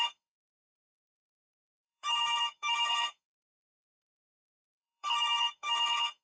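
Telephone ringing in a double-ring pattern: pairs of short trilling rings about three seconds apart, signalling an incoming call. The tail of one pair sounds at the start, then two full pairs follow.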